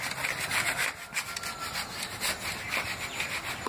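A hand scraping and rubbing sand and grit across a concrete floor in short, irregular strokes.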